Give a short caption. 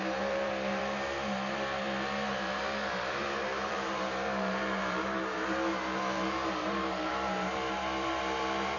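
Two-wheel-drive pulling truck's racing engine at full throttle, dragging a weight-transfer sled down the track.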